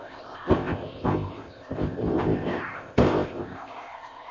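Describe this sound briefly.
Spectators chattering and calling out in a hall.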